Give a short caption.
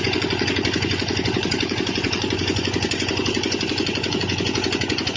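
Tubewell pump engine running steadily, with a fast, even beat.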